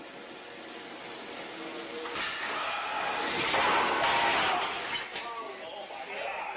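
Elevator traction machine during a failed governor-trip and brake test, heard from test footage over a hall's PA. A loud crashing, grinding noise swells to its peak about four seconds in, then dies away, with voices under it.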